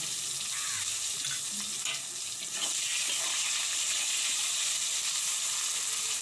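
Pieces of eggplant sizzling as they fry in hot oil in a metal karahi, stirred with a metal spatula. There is a sharp tap of the spatula on the pan about one and a half seconds in.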